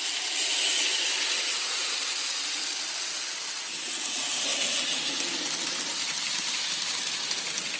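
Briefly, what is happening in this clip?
N gauge model train running on the layout's track, a steady rushing mechanical noise from its small motor and wheels.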